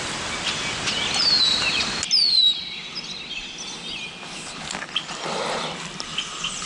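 Birds calling: short whistled calls that fall in pitch, over a steady outdoor hiss. A few sharp clicks and a thump near the end.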